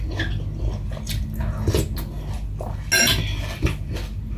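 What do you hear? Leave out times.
Close-up eating sounds: chewing.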